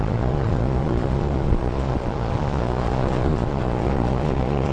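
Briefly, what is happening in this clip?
Motor scooter running steadily at road speed in traffic: a steady engine hum under an even rush of wind and road noise.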